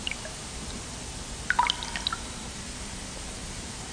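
Low, steady hiss and hum, with a short run of faint clicks and pings about two seconds in.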